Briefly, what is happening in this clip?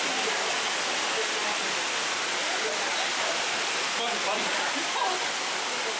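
Small waterfall pouring into a rock pool: a steady, even rushing of falling water.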